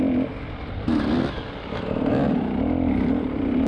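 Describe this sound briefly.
KTM 300 EXC two-stroke enduro motorcycle engine revving up and down again and again under blips of throttle while climbing and descending rough dirt.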